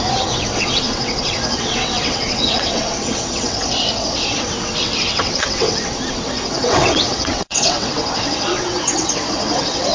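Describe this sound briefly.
White-rumped munias giving short, high chirping calls at intervals over a steady high buzz.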